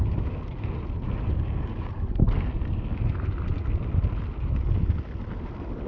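Wind rushing over the action camera's microphone as a mountain bike rolls fast down a dusty dirt singletrack, with tyre rumble and one sharp knock from the bike about two and a half seconds in.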